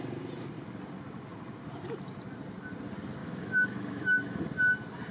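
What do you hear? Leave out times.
Outdoor background noise with faint distant voices and traffic.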